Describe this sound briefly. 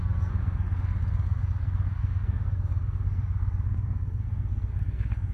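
Motorcycle engine idling with a steady low note.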